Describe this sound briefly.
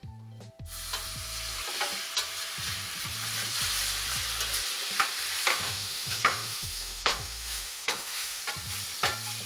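Sliced vegetables sizzling loudly on a hot steel flat-top hibachi griddle as a metal spatula stirs and turns them, with frequent clicks and scrapes of the spatula on the steel.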